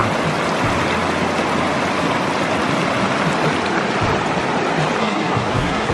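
Shallow, rocky mountain stream rushing over stones close by: a steady, loud wash of moving water.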